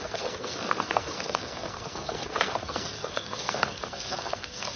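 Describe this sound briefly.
Push broadcast spreader rolling over wet soil, a dense run of small clicks and crackle from its gears and spinning plate as it flings grass seed.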